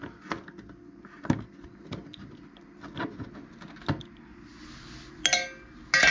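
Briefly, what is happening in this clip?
Small, irregular clicks and taps of a hand hex-bit driver and metal screws being worked out of a motorcycle's plastic side panel.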